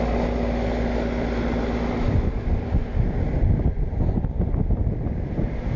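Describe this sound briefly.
2004 Payne teardrop central air-conditioner condenser running, its Copeland reciprocating compressor and condenser fan giving a steady hum.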